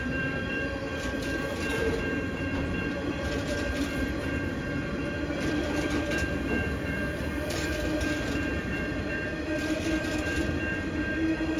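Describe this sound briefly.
Freight train hopper wagons rolling past, wheels clicking irregularly over the rail joints above a steady rumble. A steady high whine runs throughout, and a lower hum slowly rises in pitch.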